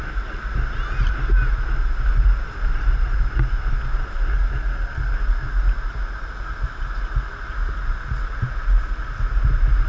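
Wind buffeting the microphone of a pole-held camera outdoors: an uneven low rumble throughout, with a steady hiss above it and one faint click about three and a half seconds in.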